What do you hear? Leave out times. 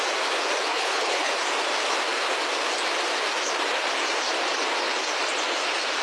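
A dense flock of starlings passing close: a steady, loud rush of many wingbeats, with brief high chirps and whistles scattered over it.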